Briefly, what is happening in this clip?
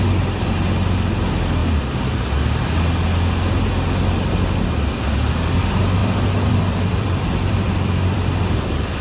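Ultralight aeroplane's engine and propeller droning in the cockpit, with airflow noise, during approach and landing on a grass strip.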